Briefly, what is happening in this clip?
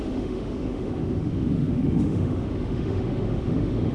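Steady low rushing rumble of wind, the sound of flight through the clouds.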